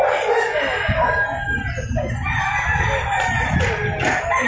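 Chickens clucking, with a rooster crowing.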